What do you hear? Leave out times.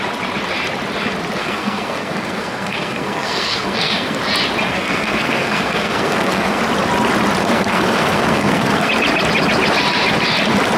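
Pond-side ambience: a steady hiss that slowly grows louder.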